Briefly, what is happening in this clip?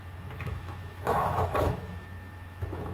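Plastic K'nex racing car handled and set down on a wooden tabletop: its parts and wheels rattle and bump in three short bursts, the last ending in a sharp knock.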